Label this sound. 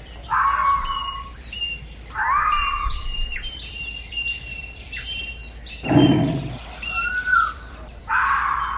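birdsong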